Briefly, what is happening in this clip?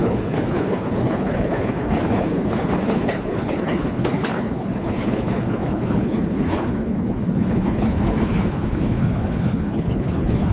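New York City subway train running through the station, a loud steady rumble and clatter of wheels on rail.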